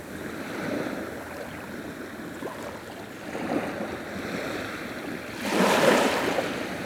Cadzand, Nederlands - The sea
On the large Cadzand beach, quiet sound of the sea during the low tide.